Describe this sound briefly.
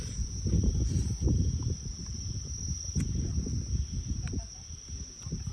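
Insects calling in one steady, unbroken high-pitched tone, over irregular low thumps and rumbles with a few sharp clicks.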